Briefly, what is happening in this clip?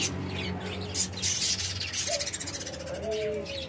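A crowd of caged small parrots, lovebirds and budgerigars, chirping over each other in many short high notes.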